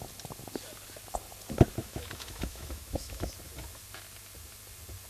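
Microphone handling noise: scattered soft knocks, rubs and clicks at an irregular pace, with one louder thump about one and a half seconds in, over a faint low hum from the sound system.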